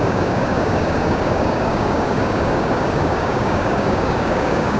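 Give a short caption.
Steady rush of water from a waterfall plunging into its pool and the stream below it spilling over rocks, an even noise that does not change.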